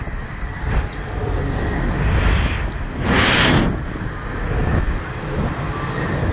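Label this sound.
wind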